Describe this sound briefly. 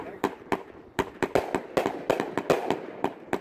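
A Raccoon Fireworks 'Willow Explosion' consumer firework cake firing shot after shot.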